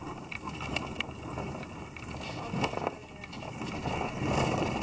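Wind buffeting the camera microphone: an uneven rumbling rush that swells and dips, with a few faint clicks of handling.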